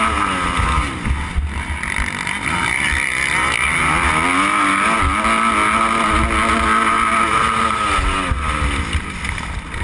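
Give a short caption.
Motocross bike engine running hard, its pitch repeatedly climbing and dropping as the rider accelerates and shifts gear.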